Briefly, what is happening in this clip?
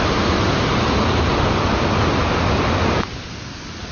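Steady rush of flowing creek water close to the microphone.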